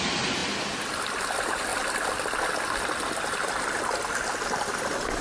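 Small stream of water trickling and running over rocks: a steady, even splashing hiss.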